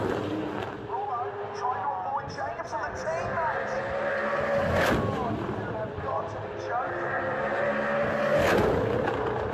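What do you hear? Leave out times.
Race cars passing at speed one after another along the circuit, engine notes rising and falling through the gears.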